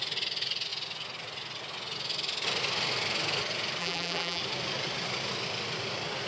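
G-scale live steam model locomotive running, with a steady hiss of steam. It gets louder and brighter about two seconds in.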